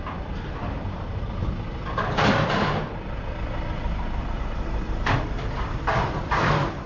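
Box truck's diesel engine idling close by, a steady low rumble, with several short bursts of hissing noise over it, the loudest about two and a half seconds in.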